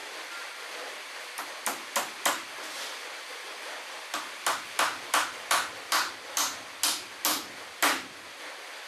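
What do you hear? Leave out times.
Hammer driving nails into wooden cladding boards.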